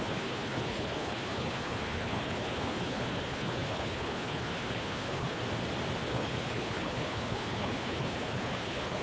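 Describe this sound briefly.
Waterfall cascading over rock: a steady, unbroken rush of falling water.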